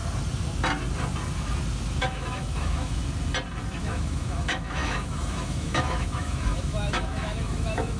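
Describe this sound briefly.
Metal spatulas clanging against a large flat griddle as fish katakat is chopped and stirred, over the sizzle of the frying.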